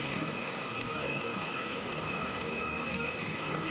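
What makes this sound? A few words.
ride-on toy car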